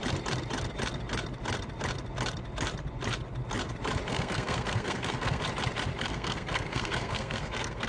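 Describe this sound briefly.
Outsole stitching machine running with a rapid, rhythmic clatter of stitches over a steady motor hum as it lockstitches a leather sole to a boot's welt, its blade cutting a closed channel at the same time.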